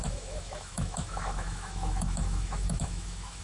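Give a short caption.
Computer mouse clicking at irregular intervals, often in quick pairs, as polygon vertices are placed, over a low steady hum.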